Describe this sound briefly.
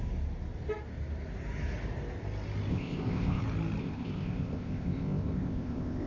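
Motor vehicle traffic: engines running steadily.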